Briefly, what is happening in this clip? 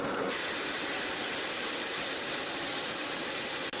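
Metal-turning lathe running and cutting steel bar stock into gear blanks: a steady machine hum with faint steady tones over the hiss of the cut.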